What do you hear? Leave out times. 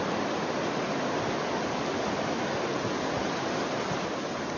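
Steady rushing rainforest ambience, even and unbroken.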